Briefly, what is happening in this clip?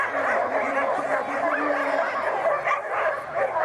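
Many dogs barking and yelping at once in a dense, continuous chorus: canicross dogs in harness, worked up and eager to run before a mass start.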